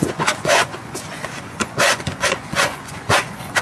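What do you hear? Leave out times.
Notched trowel scraping vinyl adhesive across the back of a vinyl wall tile.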